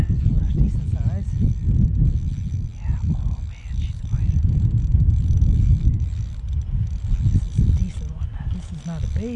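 Ice-fishing spinning reel being cranked, its gears and handle clicking, as a fish is reeled up through the hole. Under it, a heavy low rumble of wind on the microphone.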